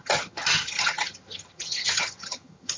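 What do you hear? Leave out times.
Trading-card pack being cut open and its cards handled: short, irregular rustles and crinkles of the wrapper and cards.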